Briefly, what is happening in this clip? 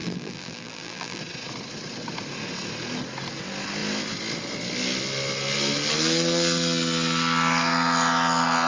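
Large-scale RC model Bellanca's 156 cc engine.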